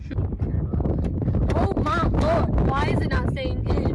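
Wind buffeting the microphone in the open back seat of a convertible with the top down, a loud steady rumble. A girl's high-pitched voice rises over it in the middle.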